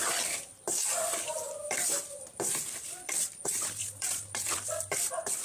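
Wooden spatula stirring and tossing oily, spice-coated raw mango pickle pieces in a metal kadai: irregular soft knocks and scrapes against the pan, one or two a second.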